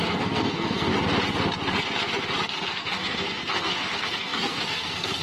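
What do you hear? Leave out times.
Small petrol engine running a grass-chopping machine, steady, with the cutter shredding material fed into the hopper.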